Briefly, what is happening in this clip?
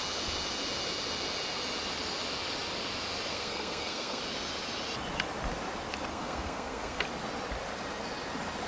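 Shallow forest stream running over rocks, a steady rush of water.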